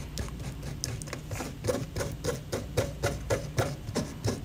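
Stiff brush scrubbing thick ceramic glaze through a stainless steel mesh strainer, a run of short, quick scraping strokes at about four to five a second. The glaze is being sieved to break up clumps.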